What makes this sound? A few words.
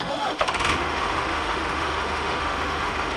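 rooster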